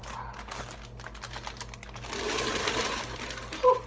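Crawfish tipped from a wet plastic bag into a pot of boiling water: crinkling plastic and a quick run of clicking clatter, then a denser rush of splashing in the middle. A short vocal exclamation comes near the end.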